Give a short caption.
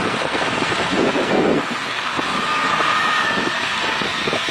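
Tractor engine running steadily under load while pulling a disc harrow over dry field soil. It is mixed with dense rushing noise and irregular rattles, and a faint steady whine sits above it.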